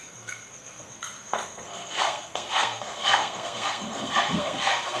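Steel spoon stirring thick milky kheer in an aluminium kadhai, scraping the pan in rhythmic strokes about two to three a second, starting about one and a half seconds in.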